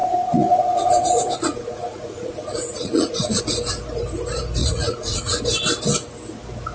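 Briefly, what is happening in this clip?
Paintbrush bristles rubbing quickly back and forth over a porcelain cup's surface, a fast scratchy scrubbing that comes in three stretches.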